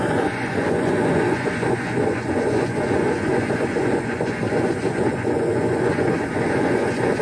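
Soldering torch with a coned flame burning steadily on an orthodontic appliance, a constant rushing noise as silver solder is flowed into a joint.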